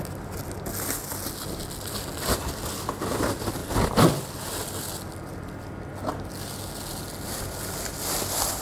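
A cardboard box being opened by hand and a clear plastic bag crinkling and rustling as the product is pulled out, in uneven bursts with a few sharp knocks.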